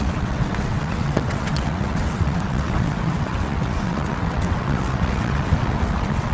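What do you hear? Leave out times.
Footfalls of several people jogging on asphalt, over a steady low rumble.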